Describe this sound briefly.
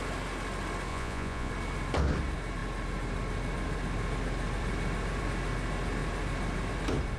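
BMW E46 M3's S54 straight-six engine starting from cold and idling through a carbon-fibre Eventuri intake.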